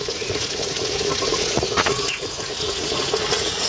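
Meat and vegetables sizzling in oil in a kadai over a wood fire: a steady hiss, with a couple of light clicks about one and a half seconds in.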